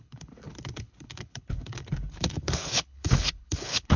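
Long acrylic fingernails scratching and rubbing the back of a car seat and its elastic net pocket, in quick, irregular strokes that grow louder in the second half.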